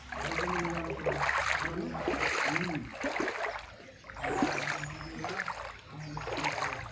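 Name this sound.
water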